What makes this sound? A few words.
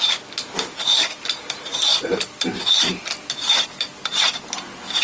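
valve seat cutter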